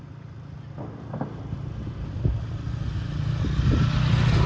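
A motor vehicle's engine running and growing steadily louder as it approaches, with tyre and road hiss rising toward the end.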